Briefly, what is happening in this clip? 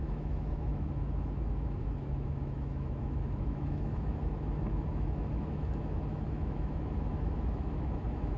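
A Ford Crown Victoria's 4.6-litre V8, heard from inside the cabin, pulls away from a stop.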